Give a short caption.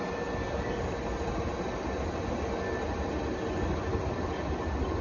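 Semboku 3000 series resistance-control electric train running past close along a station platform: rumbling wheels on the rails with a steady motor hum.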